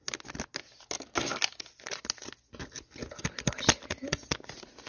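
Plastic packaging crinkling and tearing as it is handled, in a quick, irregular run of crackles and sharp clicks.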